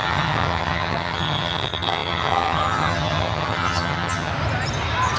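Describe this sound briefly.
Din of a large volleyball tournament hall: many overlapping voices, balls being hit and bouncing on the courts, and short high-pitched squeaks now and then, all echoing in the big room.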